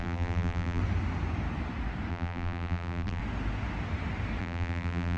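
Steady outdoor background noise: a low, fluctuating rumble with an even hiss over it and no distinct event.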